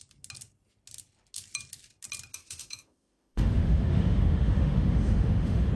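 Light, irregular clinks and taps on a porcelain bowl as chocolate cereal is dropped into yogurt. About three and a half seconds in, this cuts suddenly to the steady, louder low rumble of riding inside a moving vehicle.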